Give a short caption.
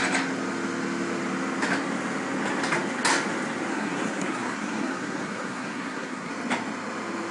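Tracked mini excavator's engine running steadily as it digs out and dumps earthbags, the drone shifting pitch now and then as the hydraulics work.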